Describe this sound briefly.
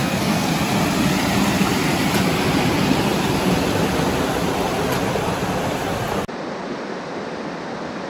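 Steady rush of flowing creek water.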